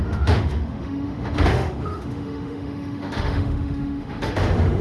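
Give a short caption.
Heil rear-loading garbage truck's diesel engine running under load while its cart tipper lifts a wheeled steel dumpster.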